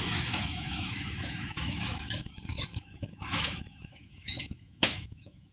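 Thick corn batter poured from a plastic jug into a green corn-husk pouch, then the husk rustling and crinkling as it is folded closed, with scattered small clicks and one sharp clink about four and a half seconds in.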